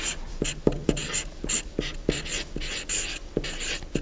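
A felt-tip marker writing on a white board: a quick run of short squeaky strokes with small taps as the letters are formed.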